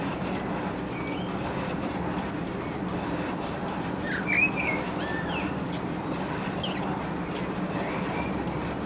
burg/wupper, steinweg: sesselbahn - the city, the country & me: under a supporting tower of a chairlift
rope of chairlift passes over the sheaves, singing bird (different height position)
the city, the country & me: may 6, 2011
Solingen, Germany, 6 May 2011, ~12:00